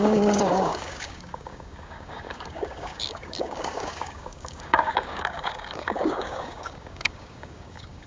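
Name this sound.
fish splash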